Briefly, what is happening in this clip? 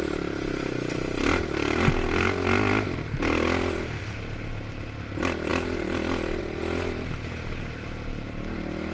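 Honda TRX450ER ATV's single-cylinder four-stroke engine racing on a rough dirt trail, its pitch rising and falling with the throttle.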